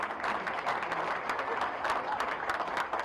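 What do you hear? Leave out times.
Audience applauding.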